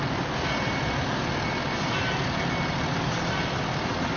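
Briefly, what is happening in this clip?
Ladder fire truck's engine running as it reverses slowly, with its backup alarm beeping.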